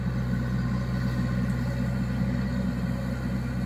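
Diesel engines of a JCB backhoe loader and a tractor, mired in a flooded field, running steadily with an even, deep hum.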